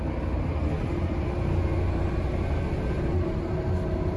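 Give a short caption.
Dennis Trident double-decker bus's diesel engine and Voith automatic gearbox under way, heard from the upper deck: a steady low rumble with the engine note rising and falling as the throttle is pumped hard.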